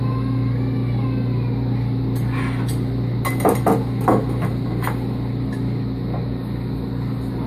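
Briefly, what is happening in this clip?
Metal cookware clattering and clanking as a frying pan is handled at an electric stove.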